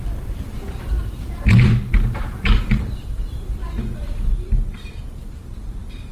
wülfrath, kirchplatz, atmo in kleiner gasse - wuelfrath, kirchplatz, atmo in kleiner gasse
windspiel mit blättern, schritte und leise stimmen hinter fenstern, eine alte tür
project: social ambiences/ listen to the people - in & outdoor nearfield recordings